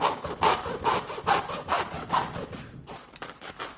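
Hacksaw cutting through the heel of a Skechers Max Road 5 running shoe: quick back-and-forth rasping strokes, about four or five a second, getting lighter near the end.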